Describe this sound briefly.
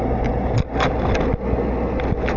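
A GoPro underwater in an aquarium picks up the steady hum of the tank's running equipment through the water. Clusters of knocks and scrapes come from the camera bumping against the glass and decor as it is moved.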